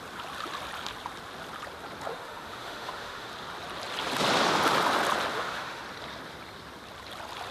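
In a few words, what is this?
sea waves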